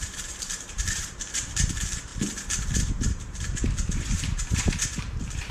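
A 3x3 speedcube being turned fast: a rapid, uneven stream of plastic clicks and clacks from the layers snapping round, starting about half a second in.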